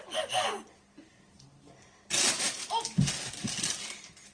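Brief voices and laughter, then about two seconds in a loud rush of rustling and scuffling close to the microphone with two heavy thumps, the first the loudest, as people move about right by it.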